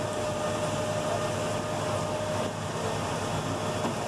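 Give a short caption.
An old tram, over 50 years in service, in motion: a steady low drone of its running.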